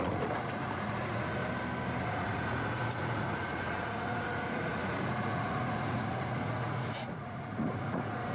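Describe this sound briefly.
1997 Komatsu PC300LC-6LC excavator's 8.3-litre six-cylinder turbo diesel engine running steadily.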